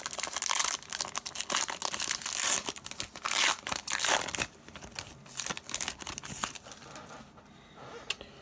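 Foil trading-card pack wrapper being torn open by hand and crinkled: rapid, loud crackling in bursts for about the first five seconds. It then dies down to light rustles and clicks as the cards are slid out.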